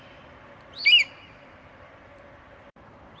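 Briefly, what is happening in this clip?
Juvenile raptor chick calling.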